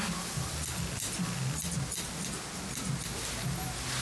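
Grooming scissors snipping a schnauzer's coat on the leg: a series of short, sharp snips at irregular intervals over a low steady hum.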